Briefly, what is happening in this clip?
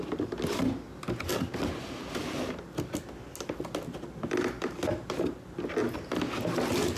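Cardboard toy box and its plastic packaging being handled and opened: irregular rustling, scraping and clicking.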